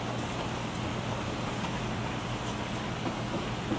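Steady rain falling during a thunderstorm, with scattered drops ticking close by.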